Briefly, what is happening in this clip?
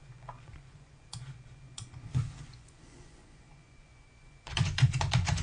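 Typing on a computer keyboard: a few scattered keystrokes.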